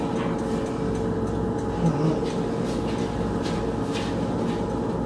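Steady kitchen hum with a fixed tone, under faint scattered rustles of brown sugar being rubbed between fingers and sprinkled over muffin batter in a metal tin.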